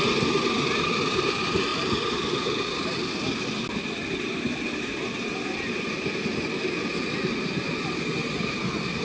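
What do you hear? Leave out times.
Miniature live-steam Crampton locomotive and its passenger riding car running along the track.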